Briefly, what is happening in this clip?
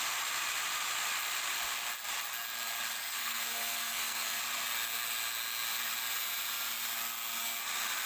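Angle grinder fitted with a cutting disc made of two stacked sandpaper discs, running at full speed as it cuts through a PVC pipe, which it cuts smoothly.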